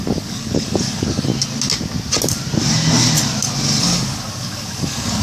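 Sharp plastic clicks and snaps from a thin screwdriver prying the screen bezel off a Toshiba Satellite C640 laptop, bunched around two seconds in with a couple more later, over a steady background engine rumble.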